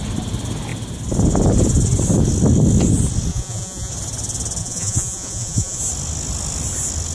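Insects chirring steadily at a high pitch, starting about a second in. A louder low rumble runs for about two seconds, from about one and a half seconds in.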